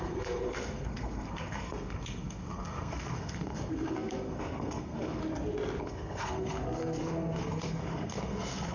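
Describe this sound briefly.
Close eating sounds of puffed rice being eaten by hand.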